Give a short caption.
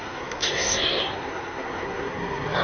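A person whispering softly close to the microphone.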